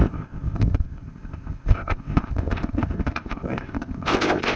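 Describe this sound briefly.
Loud handling noise on a trail camera's built-in microphone as the camera is pulled down and carried: cloth and hands rubbing against it and many knocks and jolts, with a heavy rumble.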